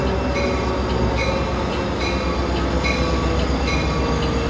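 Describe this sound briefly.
Coaster F40PHM-2C diesel locomotive running with a steady low rumble and a constant whine. Grade-crossing warning bells ding in a regular rhythm throughout.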